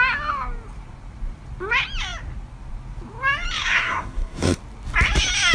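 Cat meowing four times: three short meows about two seconds apart, then a longer, louder meow near the end. There is a sharp knock just before the last meow.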